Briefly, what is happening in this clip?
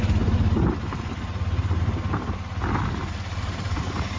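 Auto-rickshaw engine running as it drives along, heard from inside its open passenger cabin.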